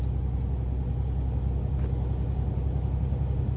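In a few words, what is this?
truck engine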